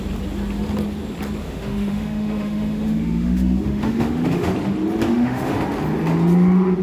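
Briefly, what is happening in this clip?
Hard wheels of rolling suitcases running across a hard floor: a steady rumbling whir whose pitch wavers up and down with the rolling speed, with scattered clicks as the wheels cross joints.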